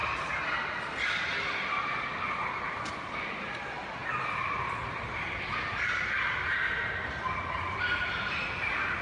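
Dogs barking, several barks overlapping and coming irregularly.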